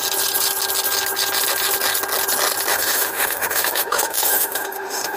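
Scissors cutting through brown pattern paper: faint, uneven rasping cuts, with a couple of sharper clicks about four seconds in.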